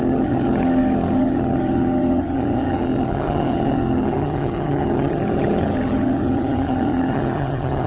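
Honda Monkey 125's single-cylinder four-stroke engine running under way at low speed on a grassy trail. Its pitch rises and falls slightly with the throttle, then eases lower near the end.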